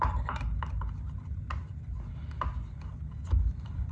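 Irregular small metal clicks and scrapes as a flat metal tool prods chainsaw chain links into the guide bar's groove, the links ticking against the bar.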